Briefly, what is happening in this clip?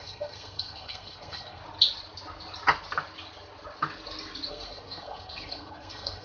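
Spatula scraping and tapping around a non-stick frying pan while ground melon seeds are stirred into sugar syrup, giving irregular sharp clicks and scrapes, a few louder than the rest.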